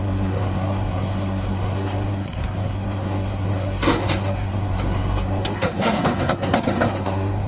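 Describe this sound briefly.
Diesel engines of a JCB backhoe loader and a tractor running steadily.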